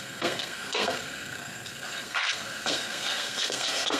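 Slime being handled close to the microphone, giving short sticky clicks and pops at irregular spacing, with a quick run of them near the end.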